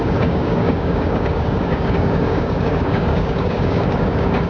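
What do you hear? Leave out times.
Train rolling steadily along the track, wheels clicking over rail joints, with a steady hum.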